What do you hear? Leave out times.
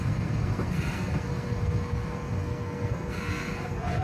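Toei Arakawa Line streetcar rolling past with a low rumble and rattles from its wheels on the track.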